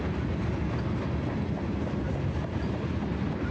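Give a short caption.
Freight cars of a Union Pacific manifest train, tank cars and covered hoppers, rolling steadily past close by. The steel wheels rumble on the rail with a repeating clickety-clack of wheels over the track.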